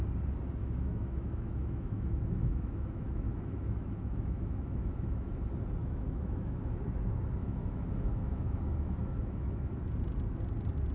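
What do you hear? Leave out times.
Steady low rumble of a car driving at highway speed, engine and tyre-on-road noise heard inside the cabin.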